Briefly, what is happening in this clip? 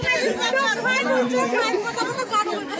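Several women talking at once in a lively chatter, their voices overlapping.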